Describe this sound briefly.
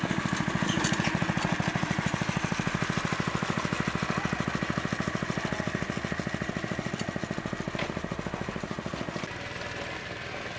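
Yerf-Dog go-kart's small engine running steadily under way.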